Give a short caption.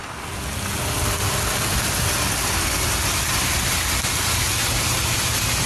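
Steady motor-vehicle noise.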